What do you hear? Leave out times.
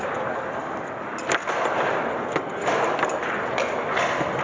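Table football ball being shot and blocked on a Lehmacher foosball table: sharp cracks and clacks of the ball against the plastic players and table walls, and rods knocking.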